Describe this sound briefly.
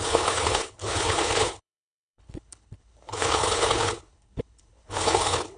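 Domestic electric sewing machine stitching a seam in about five short runs, its motor and needle stopping and starting between them.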